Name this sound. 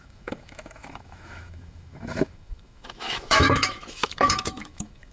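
pouring liquid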